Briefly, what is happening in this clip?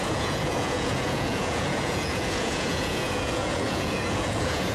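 BNSF double-stack intermodal freight train passing at close range: a steady, loud rumble and rattle of steel wheels on the rails.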